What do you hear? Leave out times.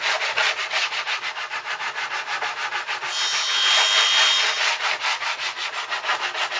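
Sanding on Oregon pine boards.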